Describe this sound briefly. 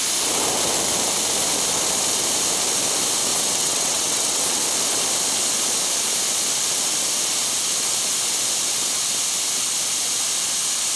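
Compressed air blasting steadily out of a brass blow nozzle fed from a vintage compressor's tank: a loud, even hiss.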